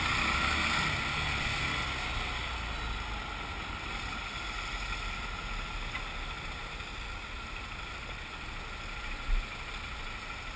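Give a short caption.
Honda motorcycle's engine picked up by a bike-mounted camera.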